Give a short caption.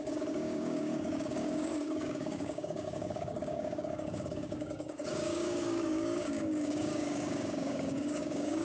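Dirt bike engine running under throttle on the trail, its pitch wavering up and down.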